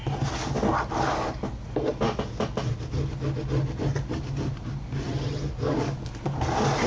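Bone folder rubbing and scraping over paper folded onto the edge of a chipboard frame, in an irregular run of short strokes, pressing the paper down flat and square against the card.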